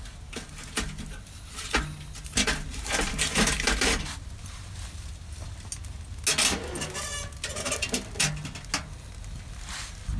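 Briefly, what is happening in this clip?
Rustling and light knocks of hands handling dry birch bark and pieces of split firewood. Later a matchbox is handled.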